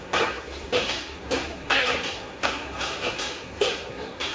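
Repeated sharp knocks, roughly two a second and not quite even, some with a brief ringing after them, over a steady low hum.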